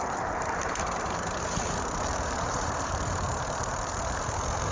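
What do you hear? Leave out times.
Bicycle ridden along a dirt forest trail.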